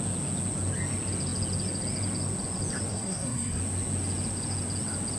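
Riverside outdoor ambience: insects chirping rapidly in two long spells, a steady high whine and a few short bird chirps over a steady low hum.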